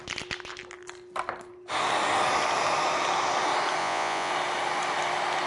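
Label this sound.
blow dryer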